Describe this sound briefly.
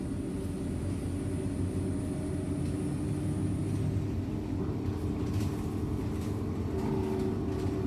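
Wright StreetLite bus heard from inside the saloon while running at speed: a steady engine, drivetrain and road rumble whose tones shift up and down. A few knocks and rattles come through.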